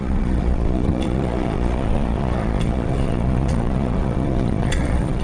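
Siemens WM12P260TH front-loading washing machine resuming its wash cycle: the motor runs with a steady hum as the drum turns the wet load, with a few light clicks.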